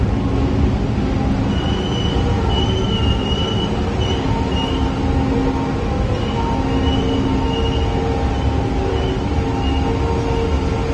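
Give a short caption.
Coal train's hopper cars rolling past in a steady rumble.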